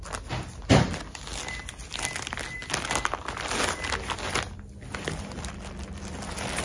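Plastic bag crinkling and rustling as a piece of cross-stitch fabric is handled and put back into it, with one sharp thump about half a second in.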